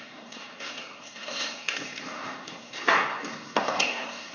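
Steel pipe and metal threading tools clanking and knocking irregularly, a few of the knocks ringing briefly with a high metallic ping.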